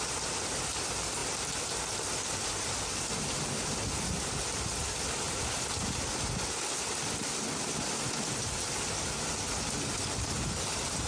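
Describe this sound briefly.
Heavy rain falling steadily.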